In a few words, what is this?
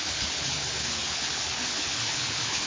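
running water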